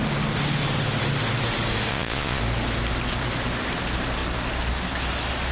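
Steady, loud hiss of outdoor street ambience with a low rumble underneath.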